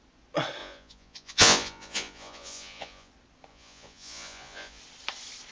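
A BB gun firing: one sharp shot about one and a half seconds in, with smaller clicks and knocks from handling the gun around it.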